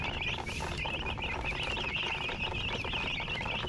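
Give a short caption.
A large crowd of baby chicks peeping continuously, many short high cheeps overlapping into a steady chorus.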